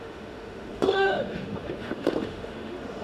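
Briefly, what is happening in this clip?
Tennis rallies on a grass court.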